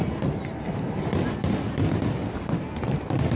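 Fireworks display going off: sharp bangs at irregular intervals over a steady low rumble of bursts.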